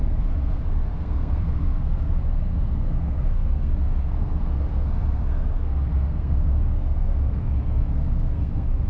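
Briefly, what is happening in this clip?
Steady engine hum and road rumble heard from inside a vehicle cruising on a highway, with no change in speed.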